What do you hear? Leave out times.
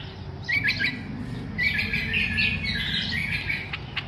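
Bulbul calling.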